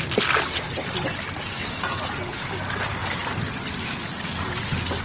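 Water pouring from a pipe into a metal basin of sweet potatoes, trickling and splashing as hands scrub the tubers under the stream.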